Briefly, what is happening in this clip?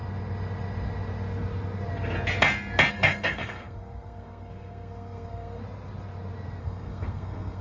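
John Deere tractor's diesel engine idling steadily, with sharp metallic clinks and knocks over it.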